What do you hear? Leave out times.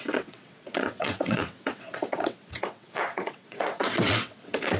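A screwdriver prying open the plastic top cover of a Roborock S50 robot vacuum along its seam: a run of irregular plastic clicks, creaks and short scrapes.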